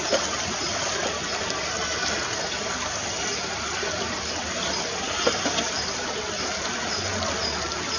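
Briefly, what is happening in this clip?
Shallow creek water running steadily over stones, with a few sharp knocks now and then.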